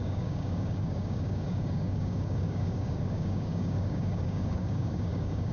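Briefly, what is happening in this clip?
Car driving at a steady speed, heard inside the cabin: a steady low drone of engine and tyres on the road.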